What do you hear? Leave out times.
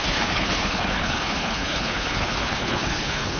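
A First Bradford double-decker bus driving past and pulling away, its engine rumble blending with steady road traffic noise and easing slightly as it moves off.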